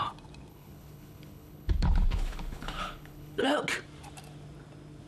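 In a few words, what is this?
man's voice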